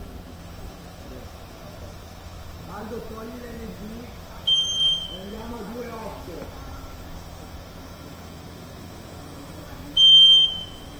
Soundscapes > Urban
antennas day ambience and movement
Northern Cross Radio Telescope ambience recorded with zoom h6 at Medicina Radio Observatory
day, antennas, telescope, ambience